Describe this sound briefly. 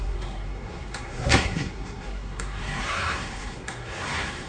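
Electric motors of a remote-control toy excavator whining, rising and falling in pitch in short runs as the boom, arm and turntable move. A few sharp knocks from toy cars being struck and tipped over.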